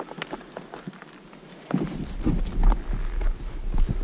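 Footsteps on a steep snowfield: irregular crunching steps in firm snow, joined about two seconds in by a low rumble and heavier, louder thuds.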